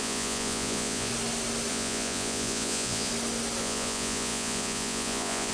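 Steady machine hum and hiss with a constant low tone, unchanging throughout.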